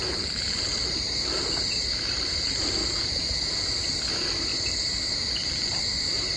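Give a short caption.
Night insects, mainly crickets, chirping as a steady, continuous high-pitched chorus.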